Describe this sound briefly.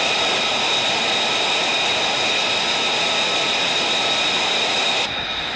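F-35B's Pratt & Whitney F135 jet engine running hot on the ground: a steady jet whine with several high held tones.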